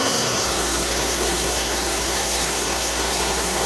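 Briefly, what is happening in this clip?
Bench belt sander running with its abrasive belt grinding the edge of a wooden knife-handle blank: a loud, steady motor whine under a sanding hiss.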